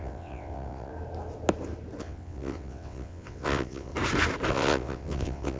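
A short run of rapid high chirps from a small bird fades out near the start. A single sharp click follows, then about four seconds in comes a second or so of rustling and crunching, the loudest sound here.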